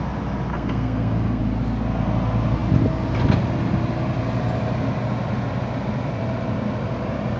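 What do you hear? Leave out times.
Diesel engine of a JCB tracked excavator running steadily under hydraulic load as the machine swings and works its boom.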